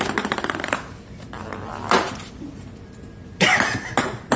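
Plastic ping pong ball bouncing and tapping on a hardwood floor as a cat bats it: a rapid run of taps in the first second, one sharp knock about two seconds in, and another cluster of taps and knocks near the end.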